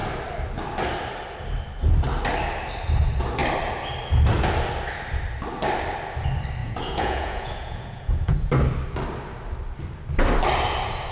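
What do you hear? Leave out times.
A squash rally.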